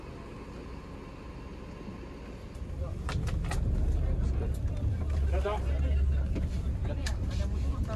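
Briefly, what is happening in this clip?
Deep, steady rumble of a Mercedes-Benz OH 1526 tour bus's diesel engine, heard from inside the driver's cab as the bus drives off.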